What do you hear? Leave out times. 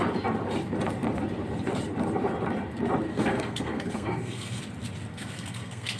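Wire shopping cart rattling and clicking as it is pushed along the store floor, over a steady low hum.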